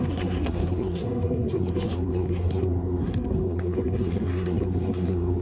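Raw chicken thighs being turned over and seasoned by hand: light scattered ticks and soft handling sounds over a steady low hum.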